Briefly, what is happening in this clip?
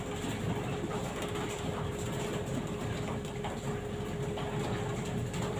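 Deck sound of a large pole-and-line fishing vessel underway: a steady engine hum holding one constant tone, over the rush of water along the hull, with scattered light clicks and knocks.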